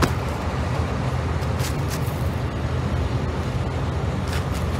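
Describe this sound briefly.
Outboard motorboat passing close by.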